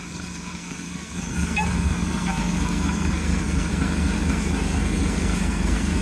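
Heavy diesel engine running, picking up to a louder, steady rumble about one and a half seconds in. A light clink comes just after.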